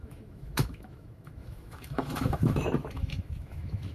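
Scattered sharp knocks: a single strike about a second in, then a short, busier stretch of knocking and rustling around the middle, and a few lighter clicks after it.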